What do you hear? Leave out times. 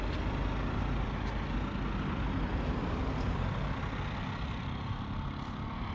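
Road traffic passing close by on a two-lane road.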